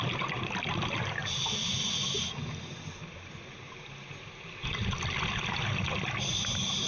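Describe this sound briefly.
Scuba diver breathing underwater through a regulator.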